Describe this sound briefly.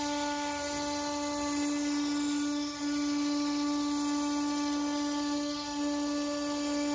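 CNC router spindle whining at a steady pitch while its bit cuts into a board.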